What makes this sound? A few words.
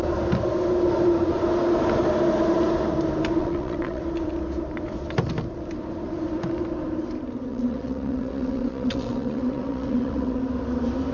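engine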